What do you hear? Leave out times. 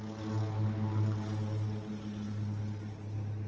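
Air Tractor AT-502B's Pratt & Whitney PT6A turboprop engine and propeller at take-off power.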